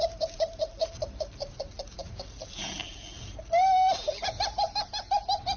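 A man laughing hysterically in rapid high-pitched bursts, about five a second, with a wheezing breath about two and a half seconds in and a loud held squeal just after.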